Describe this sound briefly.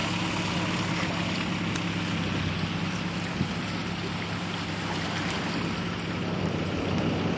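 Land Rover engine running steadily.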